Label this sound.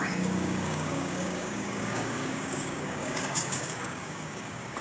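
vehicle engine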